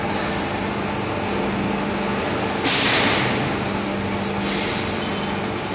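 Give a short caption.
Electric chain hoist running steadily with a mechanical hum as it lifts its hook.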